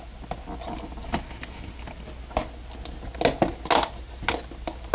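Fingers pressing in and tearing open a cardboard door on a chocolate advent calendar: a series of short, sharp cardboard clicks and cracks, the loudest about four seconds in.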